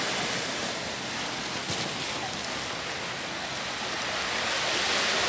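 Sea waves washing against the shore: a steady rush that swells near the start, eases, and swells again near the end.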